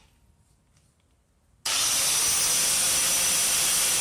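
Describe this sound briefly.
Angle grinder with a wire cup brush running at speed against a rusty painted steel gear wheel, stripping rust and paint, with a steady high whine over the scrubbing noise.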